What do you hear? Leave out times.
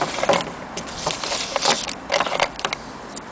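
Plastic wrapping and bags crinkling and rustling as packed overlock presser-foot attachments and their foam-lined box are handled, in irregular crackles.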